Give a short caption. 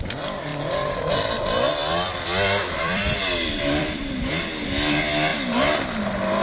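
Quad bike engine revving up and down in quick, repeated throttle blips.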